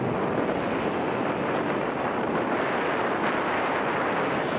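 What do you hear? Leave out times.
Loud, steady wind rush buffeting the microphone as it travels at speed on a moving scooter, with road and engine noise blended underneath.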